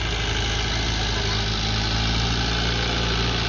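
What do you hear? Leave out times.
Diesel farm tractor engine running under load as it pulls a trailer heaped with mud.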